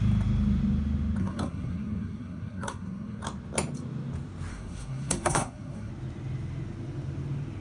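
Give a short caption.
Large tailor's shears cutting cloth: scattered sharp clicks of the blades closing.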